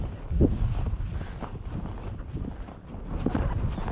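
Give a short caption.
A horse's hoofbeats, heard from on its back as it is ridden along a dirt and grass farm track: a steady run of dull clip-clops.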